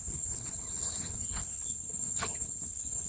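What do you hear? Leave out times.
Steady high-pitched drone of insects, crickets or similar, with a few short sharp clicks and knocks scattered through it.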